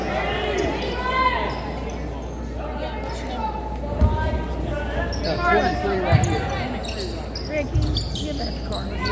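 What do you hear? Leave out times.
Basketballs bouncing on a hardwood gym floor, repeated low thumps, under the chatter of players' and spectators' voices echoing in the gymnasium.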